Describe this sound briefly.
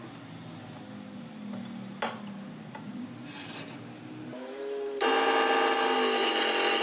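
A few sharp clicks of handling at the saw.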